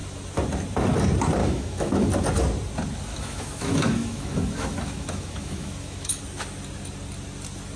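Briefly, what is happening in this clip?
Thin aluminium aircraft sheet-metal parts being handled and fitted against the fuselage: irregular clusters of knocks, taps and metallic clatter, with a steady low hum underneath.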